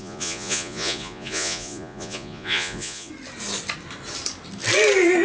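Raw sugar cane being bitten, its hard peel stripped off with the teeth and the fibrous stalk chewed: a run of loud crunching, tearing and rasping strokes. A person's voice comes in near the end.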